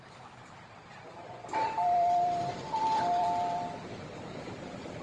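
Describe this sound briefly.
MTR M-Train door chime as the doors open: a short knock.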